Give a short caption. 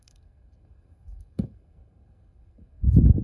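Small plastic action figure being handled and stood on a wooden tabletop: faint clicks of plastic parts and a few soft knocks.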